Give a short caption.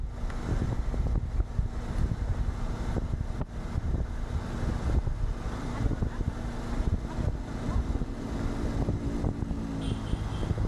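Wind buffeting the microphone over steady vehicle engine and road noise, as heard while riding through traffic.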